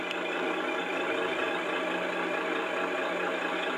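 ESS-One sound module playing a simulated truck engine idling steadily through the small onboard speaker of a Tamiya 1850L RC truck.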